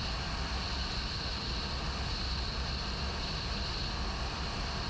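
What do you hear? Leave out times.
Snowmobile running steadily at cruising speed, a constant engine and track drone with a steady high whine.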